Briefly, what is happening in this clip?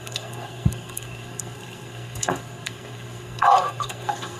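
Wooden spoon scooping and spreading ground-beef meat sauce in a glass baking dish.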